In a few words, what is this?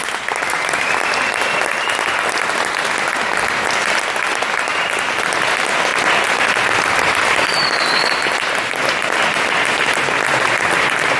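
audience applause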